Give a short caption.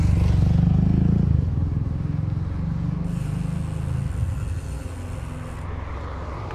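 Mountain bike rolling over paving and asphalt: steady tyre and wind rumble.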